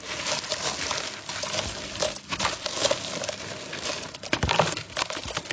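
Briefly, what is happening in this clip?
Grainy charcoal cakes crumbled by hand over a tub of water: a continuous gritty crunching and crackling made of many small sharp cracks.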